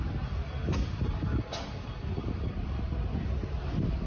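A single-decker Stagecoach service bus's diesel engine rumbling as the bus pulls away from the stop. There is one short, sharp sound about a second in.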